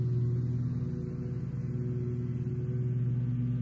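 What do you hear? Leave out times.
Bobcat XRZ Pro RS zero-turn mower running steadily at work, a constant engine hum that wavers only slightly in level.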